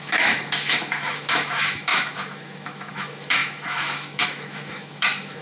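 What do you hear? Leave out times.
Paper and a stiff greeting card rustling and tapping on a wooden table as a cat paws at them and steps on them.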